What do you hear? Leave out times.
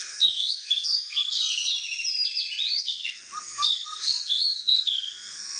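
Many birds chirping and whistling at once in a dense, continuous chorus of quick high chirps.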